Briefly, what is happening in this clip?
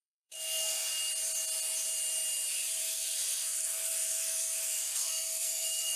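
Vacuum cleaner running steadily with a constant whine.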